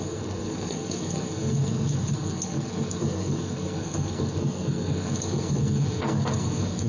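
Breaded chicken-potato kababs deep-frying in hot oil in a kadai: a steady sizzle with scattered small crackles, and a couple of sharp clicks close together near the end.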